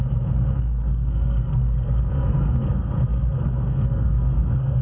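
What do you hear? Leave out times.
Wind noise and tyre rumble picked up by a bicycle-mounted action camera riding at race speed in a bunch of road bikes. The sound is loud and unbroken, with a low, steady hum beneath it.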